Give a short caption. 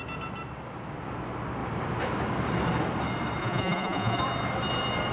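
Denver RTD light rail train pulling into a station, fading in from silence, its rumble growing louder as it comes along the platform.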